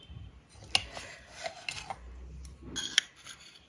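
A metal spoon clinking and scraping against a small glass bowl as thick set sweet yogurt is scooped into it: a few sharp clinks, the clearest about a second in and around three seconds, with soft scraping between.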